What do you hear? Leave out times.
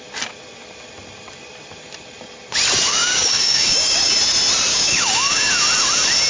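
A few faint clicks and knocks.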